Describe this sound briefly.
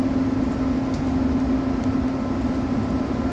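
MAN city bus running steadily, heard inside the cabin.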